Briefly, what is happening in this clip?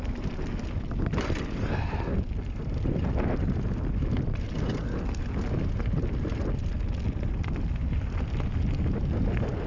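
Mountain bike descending a rough gravel and rock trail at speed: wind buffeting the camera microphone in a constant low rumble, with tyres crunching on stones and many short rattles and knocks from the bike jolting over bumps.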